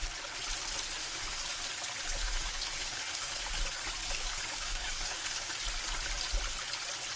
Yùshǐ Road, Wugu District, New Taipei City - Water
3 July 2012, ~17:00